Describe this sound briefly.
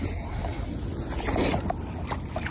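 Wind rumbling on the microphone, with rustling and light clicks as a fly rod and landing net are handled.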